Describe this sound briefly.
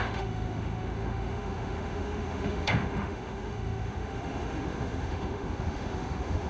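A Cat 312B hydraulic excavator's diesel engine runs steadily as it digs and loads a dump truck, with a few short sharp knocks from the bucket and soil.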